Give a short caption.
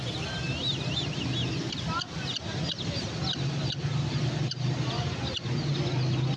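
A crowd of young chicks peeping all at once, a dense high chatter of overlapping calls.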